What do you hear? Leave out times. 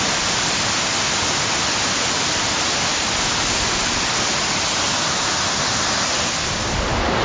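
A waterfall tumbling over rock ledges into a pool: a loud, steady rush of falling water.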